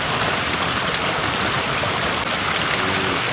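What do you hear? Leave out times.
Small river flowing, a steady even rush of moving water.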